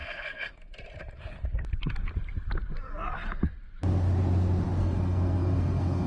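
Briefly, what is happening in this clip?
Underwater sound picked up by a diver's camera: gurgling water and bubbles with wavering, gliding tones and scattered sharp clicks and knocks.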